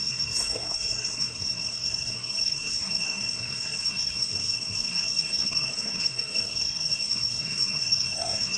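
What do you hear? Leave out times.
Insects droning in a steady, high, even tone, with a few light clinks and knocks from a metal can being handled and a few short faint chirps.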